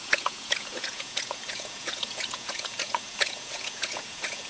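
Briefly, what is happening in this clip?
A Vizsla drinking from the running jet of a drinking fountain: water splashing into the metal basin with a steady hiss, broken by many quick, irregular lapping and slurping clicks throughout.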